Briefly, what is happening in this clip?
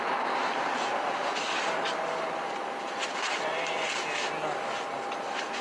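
A tarp and tent floor rustling and crinkling as they are pressed and smoothed down by hand to work out air bubbles from the contact-cemented layer.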